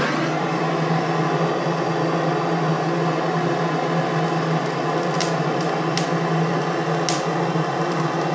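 Handheld propane torch lit with one sharp click, then burning with a steady, even hiss as its flame is held to kindling in the stove's firebox. A few light ticks come through in the second half as the kindling starts to catch.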